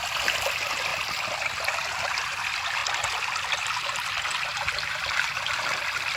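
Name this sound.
stream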